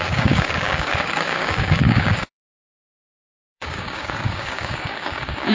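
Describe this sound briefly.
Steady outdoor hiss with irregular low rumbles, like wind or handling on the microphone.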